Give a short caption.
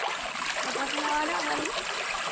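Steady rush of river water, with a thin high tone running over it. Faint voices and a few soft knocks come through now and then.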